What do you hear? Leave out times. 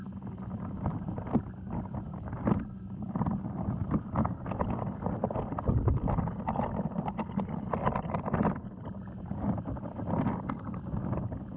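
Aquarium noise: a steady low hum under a wash of water sound, with many small clicks and knocks scattered throughout.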